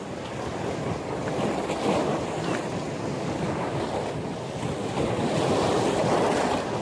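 Rough sea waves surging and breaking in a strong wind, with wind buffeting the microphone; two louder surges, about two seconds in and again near six seconds in.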